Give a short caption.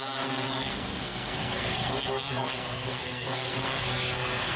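Truck air horns blowing long, steady blasts.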